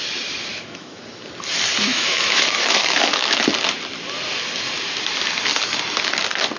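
Breath blown through a straw into a mylar foil letter balloon, the thin foil crinkling and crackling as it fills. There is a short blow, a quieter moment about half a second in, then one long breath from about one and a half seconds in almost to the end.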